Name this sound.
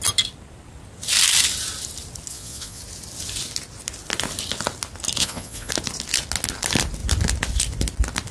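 burning grass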